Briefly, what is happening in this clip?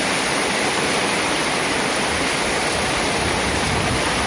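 Heavy rain falling steadily: an even, unbroken hiss.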